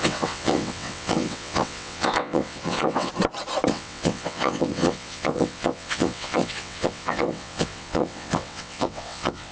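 A knife chopping against a wooden cutting board: a run of sharp, uneven strokes at about two to three a second.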